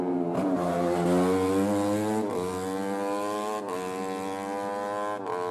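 Racing motorcycle engine at full throttle, accelerating hard up through the gears: its pitch climbs, then drops sharply at each of four upshifts.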